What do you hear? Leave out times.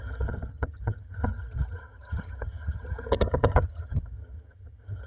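A dog splashing and pawing in shallow water at a landing net, close up.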